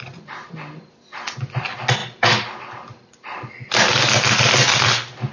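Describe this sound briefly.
A deck of tarot cards being shuffled by hand: scattered card flicks and slaps.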